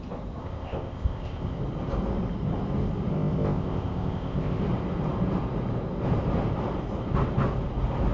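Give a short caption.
Stockholm metro train running, heard inside the passenger car: a steady rumble of wheels and car body with scattered sharp clicks and knocks.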